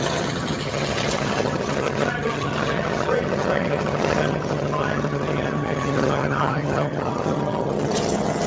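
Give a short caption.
North American T-6 Texan trainers flying low over the airfield, their radial engines droning.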